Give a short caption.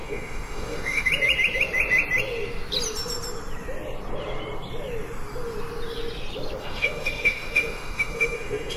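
Wild birds chirping and calling.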